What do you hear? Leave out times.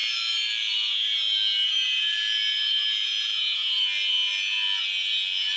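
Handheld electric circular saw cutting lengthwise along a wooden plank: a loud, steady, high-pitched whine of the blade in the wood.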